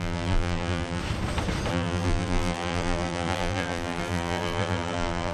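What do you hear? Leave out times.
Container wagons of a long freight train rolling past at speed: a steady rumble of wheels on rail, with wheels clicking over the rail joints.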